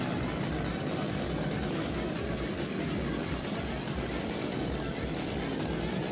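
Small underbone motorcycle engines of cubcross race bikes buzzing and revving on a dirt track, a steady loud drone of more than one bike with pitch rising and falling.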